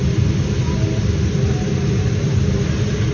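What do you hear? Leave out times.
Steady low rumble of commercial kitchen equipment around a flat-top griddle, where chopped chicken under melting cheese is steaming.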